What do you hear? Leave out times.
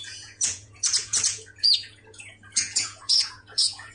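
Male sunbird (kolibri ninja) singing busily: a fast, near-continuous chatter of short, sharp high chirps and brief trills.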